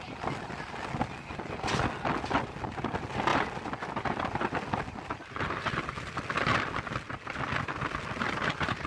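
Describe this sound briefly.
A moving vehicle running with wind rushing through an open window.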